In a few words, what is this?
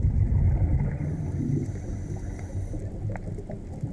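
water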